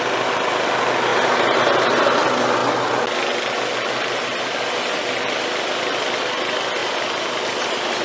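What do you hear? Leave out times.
Exmark walk-behind lawn mower engine running steadily while mowing grass.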